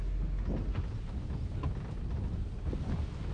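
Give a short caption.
Wind buffeting the microphone.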